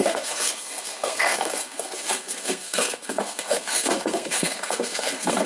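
White card being folded and pinched along its score lines by hand, with irregular crackling and rustling of the paper.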